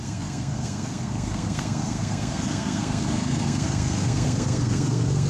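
A motor vehicle's engine running low and getting steadily louder, as it comes closer.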